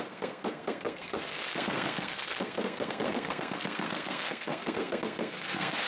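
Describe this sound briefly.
Aerial fireworks bursting.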